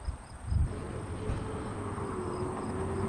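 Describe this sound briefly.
Crickets chirping steadily in a quick, even pulse over a low steady hum.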